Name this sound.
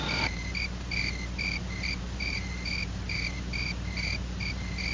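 cricket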